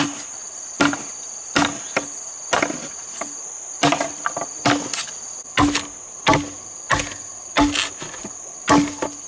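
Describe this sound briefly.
Insects, crickets or the like, buzzing steadily at a high pitch.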